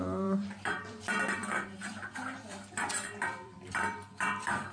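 A starving dog eating ravenously from a steel bowl: the bowl clinks, clatters and scrapes against the floor in irregular knocks as the dog's muzzle pushes it around.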